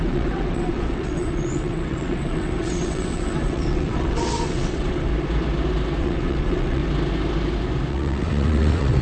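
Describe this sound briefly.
Cummins LT10 straight-six diesel of a 1993 Leyland Olympian double-decker bus, heard from inside the lower deck: a steady engine note.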